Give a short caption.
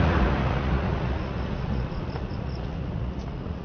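A motor vehicle passing close by on the road.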